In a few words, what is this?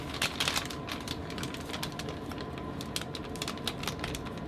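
pouring flour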